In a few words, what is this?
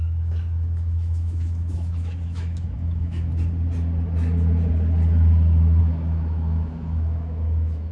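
vehicle engine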